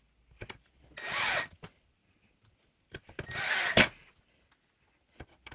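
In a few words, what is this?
drill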